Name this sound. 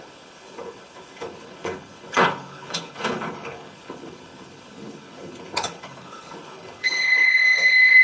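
multimeter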